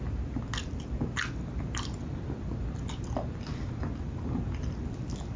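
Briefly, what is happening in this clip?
Close-miked chewing of soft, sticky Filipino rice and cassava cakes: a dozen or so short, irregular wet mouth clicks and smacks.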